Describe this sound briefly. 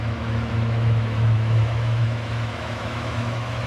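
Oliver 77 Row Crop tractor's six-cylinder engine working hard under load, pulling a weight-transfer sled.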